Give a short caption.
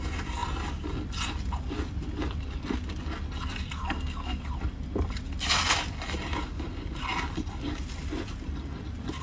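Bites into a slab of dyed foamy freezer frost: about five loud crunches, with quieter crackling and chewing in between, over a steady low hum.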